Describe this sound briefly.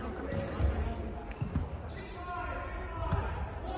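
Volleyball being struck and bouncing in a large gymnasium: sharp slaps that ring in the hall.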